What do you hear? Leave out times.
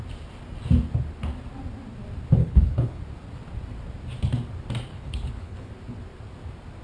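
Two cats scuffling on a wooden floor: irregular thumps and clicking taps of paws and bodies hitting the boards.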